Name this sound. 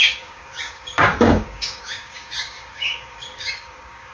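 bird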